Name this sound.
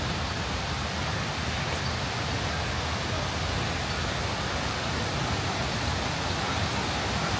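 waterfall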